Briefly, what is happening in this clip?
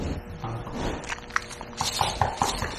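Goats moving about close by: a scatter of light, irregular hoof clicks and knocks with rustling between them.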